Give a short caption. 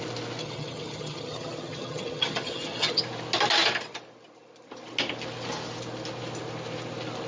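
Silicone spatula stirring sliced onions and bell peppers in a hot oiled nonstick frying pan: scraping and a few sharp knocks against the pan.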